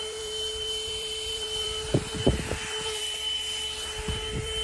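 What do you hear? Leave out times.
Corded handheld car vacuum cleaner running steadily with a constant whine at one pitch as it is worked over a fabric car seat. A few short knocks come from handling the vacuum against the seat.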